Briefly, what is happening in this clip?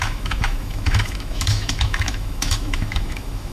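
Typing on a computer keyboard: a run of irregularly spaced keystroke clicks.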